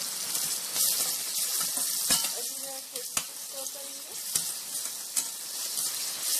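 Chopped onion, ginger and garlic with tomato purée sizzling in hot oil in a metal kadhai, stirred with a spatula. A few sharp knocks come from the spatula striking the pan as it stirs.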